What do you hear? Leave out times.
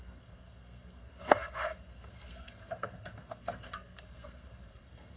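Kitchen knife cutting food on a cutting board.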